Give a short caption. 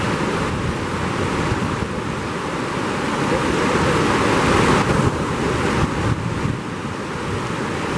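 Steady rushing of a mountain waterfall and the rocky stream below it, water pouring and churning over stones.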